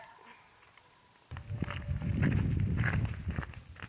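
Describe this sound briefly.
Mostly quiet outdoors.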